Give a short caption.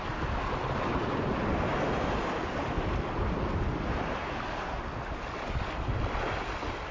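Wind buffeting the microphone over the wash of choppy sea waves, gusting louder and softer throughout.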